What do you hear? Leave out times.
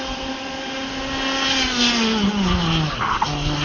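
Racing kart engines running on a track out of sight: the engine note climbs as they accelerate and drops sharply as they brake for the corners, again and again.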